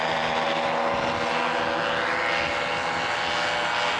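Paramotor engine and propeller running steadily at a loud, even pitch as the paramotor flies past low.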